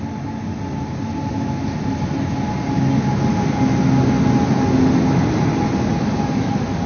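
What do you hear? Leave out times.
WAP-7 electric locomotive hauling an LHB passenger rake rolling past.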